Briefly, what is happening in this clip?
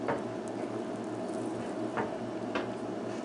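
A stainless fork pressing down through a soft piece of cassava pone, its tines giving about four light clicks against a bamboo cutting board, over a steady faint hum.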